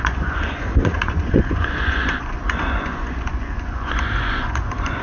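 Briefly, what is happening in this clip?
Irregular small clicks and soft rubbing as fingers unscrew the metal spray tip from the plastic nozzle of a Ryobi 18V handheld electrostatic sprayer.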